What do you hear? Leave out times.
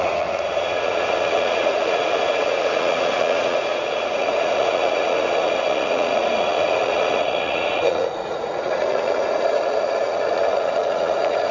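A radio-controlled airport fire truck's water pump and motors running steadily while its roof monitor sprays a continuous jet of water onto a tree.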